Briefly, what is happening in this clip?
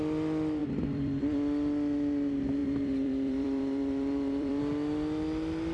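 2009 Triumph Street Triple 675's inline three-cylinder engine, through an Arrow 3-2 exhaust with its dB-killer fitted, heard from the rider's seat while riding.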